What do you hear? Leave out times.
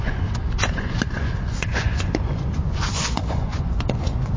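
Pickleball rally.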